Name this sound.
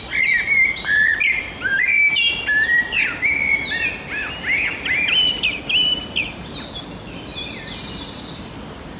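songbird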